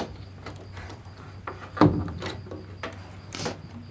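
Soft, irregular clicks and knocks from the keys of an upright piano being touched and pressed, about eight in all, the loudest about two seconds in, over a low steady hum.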